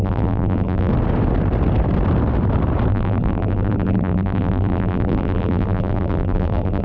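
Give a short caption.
Steady wind buffeting the microphone of a camera riding on a moving motor scooter, with the scooter's engine and road noise running underneath.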